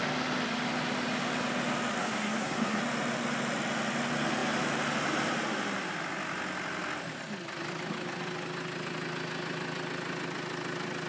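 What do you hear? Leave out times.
Gehl RS5-34 telehandler's diesel engine running, its revs rising and falling several times as the boom and fork carriage are worked.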